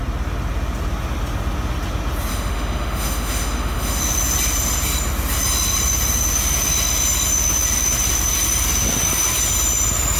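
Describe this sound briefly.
Heathrow Connect Class 360 electric multiple unit running slowly into the platform over a steady low rumble.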